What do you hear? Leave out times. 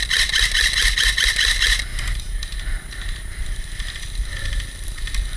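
Wind and handling rumble on a head-mounted camera microphone, with scattered knocks and brush rustling.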